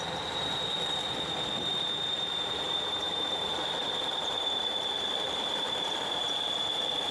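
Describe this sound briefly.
Kirovets K-700-series tractor's turbocharged diesel engine running, its turbocharger whistling in a loud high steady tone over the engine noise.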